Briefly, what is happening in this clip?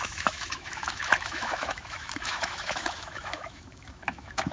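Shallow muddy water sloshing and trickling.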